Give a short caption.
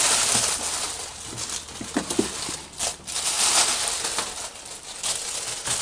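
Plastic packaging bag crinkling in irregular bursts as it is pulled and peeled off a boxed hot air soldering station.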